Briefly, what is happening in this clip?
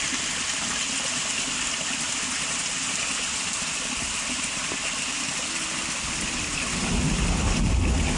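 Steady hiss of rain and running water in a wet forest.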